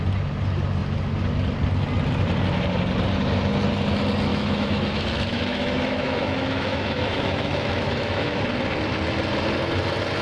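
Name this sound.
truck engine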